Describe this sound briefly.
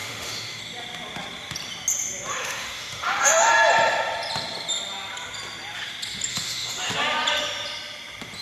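A basketball bouncing and being dribbled on a hard court, with players shouting to each other several times over it.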